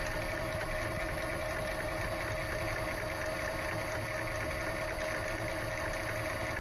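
Mini lathe running steadily, its motor and spindle gear train giving a constant mechanical hum with a held mid-pitched tone. The sound cuts off abruptly near the end.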